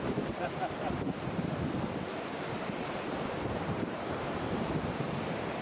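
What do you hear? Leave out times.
A waterfall plunging into a rock pool, a steady rushing roar of falling water, with wind and spray buffeting the microphone.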